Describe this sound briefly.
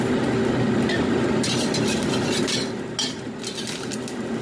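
Beaten egg frying in oil in a stainless steel wok, with a metal spatula scraping and clinking against the wok several times, over the steady hum of a kitchen range hood blower.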